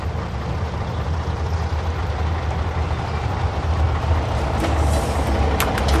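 Heavy tree-transplanting truck's engine running as it drives slowly along the road, a steady low rumble that grows louder. A few sharp clicks near the end.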